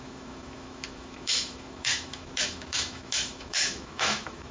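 Sharp plastic clicks, about seven of them roughly half a second apart, as the snap-fit sections of a Kato N-scale platform kit are clicked together.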